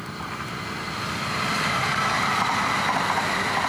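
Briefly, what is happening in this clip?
E3-700 series mini-shinkansen electric train passing at speed on the rails.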